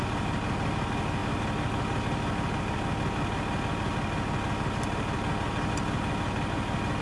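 Diesel truck engine idling steadily: an even low rumble with a constant hum, heard from inside a vehicle through its glass.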